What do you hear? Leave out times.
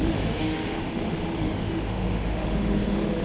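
City street traffic: a steady low rumble with the drone of an engine running.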